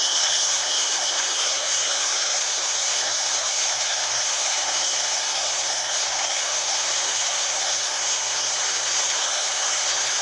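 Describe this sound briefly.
Sawmill band saw running and cutting lengthwise through a long log, a loud, steady hiss.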